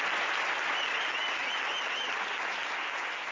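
Audience and performers applauding, with a warbling whistle over the clapping between about a half and two seconds in. The applause slowly fades toward the end.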